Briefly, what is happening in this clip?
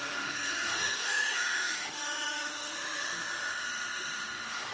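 Thunder Tiger Raptor 50 nitro RC helicopter flying manoeuvres: its two-stroke glow engine and rotors run continuously, the pitch sliding up and down as it flies.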